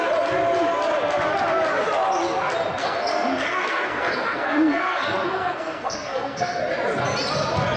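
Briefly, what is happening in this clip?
Basketball bouncing on a wooden gym floor as it is dribbled in live play, with players' and onlookers' voices calling out, all echoing in a large gymnasium.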